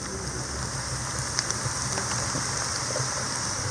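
Potato sticks sizzling in hot oil in a pan on low heat: a steady hiss with a few small crackles, and two sharper pops about one and a half seconds in.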